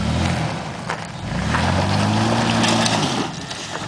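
Toyota Tacoma pickup's engine revving up and down three times, the longest rev in the middle, as it spins its tyres in loose rock and dirt trying to climb out of a hole it has dug itself into.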